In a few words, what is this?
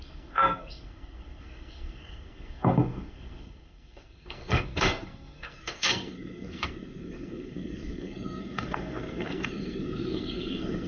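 cooking pot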